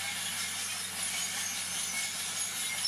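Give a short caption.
Bulldozer diesel engine running under work, with its steel tracks clanking and squealing.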